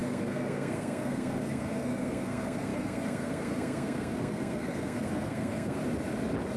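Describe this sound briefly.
Speedboat engine running steadily under way, with wind rushing over the microphone; the engine note steps up and down in pitch a few times.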